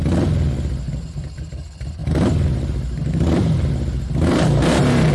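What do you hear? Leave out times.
Motorcycle engine idling and revved several times, each blip of the throttle rising and falling.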